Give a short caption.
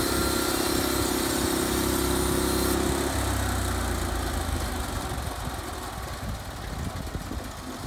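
Norwood LumberPro HD36 portable bandsaw mill running, its engine going steadily as the blade rips through a log.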